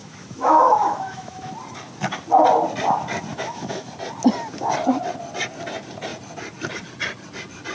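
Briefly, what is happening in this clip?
Jack Russell terriers panting quickly and evenly after running.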